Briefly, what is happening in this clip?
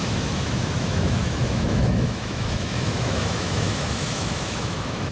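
Storm waves crashing and breaking on rocks in a gale, a continuous loud roar of surf and spray, with strong wind buffeting the microphone.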